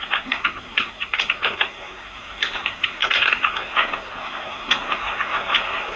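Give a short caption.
Typing on a computer keyboard.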